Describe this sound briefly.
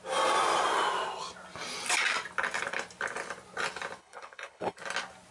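A man chugging from an upended glass bottle of fortified wine. Two long breaths come first.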